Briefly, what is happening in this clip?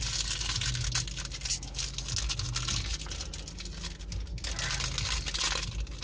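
Foil wrapper of a Pokémon booster pack being torn open and crinkled in the hands, a dense papery crackle.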